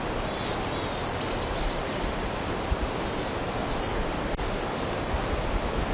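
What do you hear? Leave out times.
Steady outdoor background hiss and low rumble.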